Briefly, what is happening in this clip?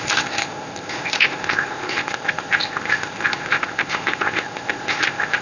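Soft, irregular clicks and rustles from two young kittens grooming and shifting on a fleece blanket.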